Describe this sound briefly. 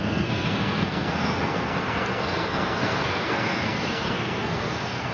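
Boeing 777 twin jet engines spooling up to takeoff thrust for the takeoff roll.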